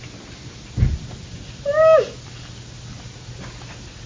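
A soft low bump about a second in, then a second later a short high-pitched vocal call that rises a little and falls away in pitch.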